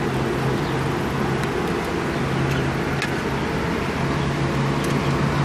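Steady low hum of a car engine idling, heard from inside the cabin, with one sharp click about two and a half seconds in.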